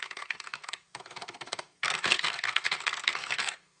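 Rapid typing on a computer keyboard, in quick runs broken by short pauses, getting louder about halfway through.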